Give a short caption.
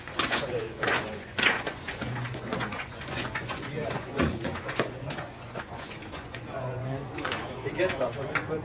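Indistinct voices of players and spectators around a baseball field, with scattered short knocks and clicks.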